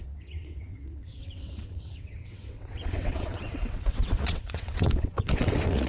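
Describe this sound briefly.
A flock of band-tailed pigeons takes off together.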